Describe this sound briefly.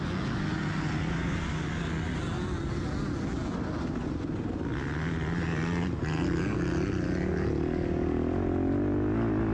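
Motocross bike engine heard from the rider's helmet camera, revving up and dropping back again and again as the bike accelerates, shifts and slows around the track.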